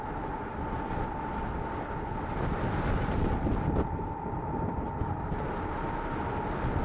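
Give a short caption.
Wind buffeting the microphone over the road noise of a moving vehicle, with a steady whine held through it.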